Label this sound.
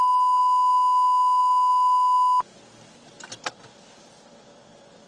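bleep tone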